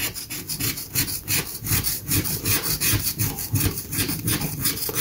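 The edge of a large gold coin scratching the latex coating off a paper scratch-off lottery ticket. It goes in quick, short, faint strokes, about four a second.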